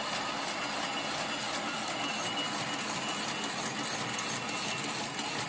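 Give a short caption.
Barbed wire making machine running steadily: gears, shafts and the twisting head clatter in a fast, even rhythm over a steady high whine as wire is fed and twisted.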